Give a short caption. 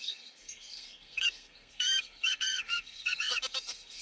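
Bird calls: three runs of about four short, arched chirping notes, with a few single notes between them, and a few short sharp sounds.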